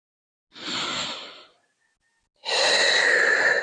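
A woman breathing audibly through a yoga movement: a soft breath about a second in, then a longer, louder breath let out as a sigh from about two and a half seconds in.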